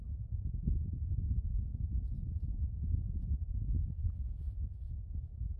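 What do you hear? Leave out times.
Wind buffeting the microphone on open ice.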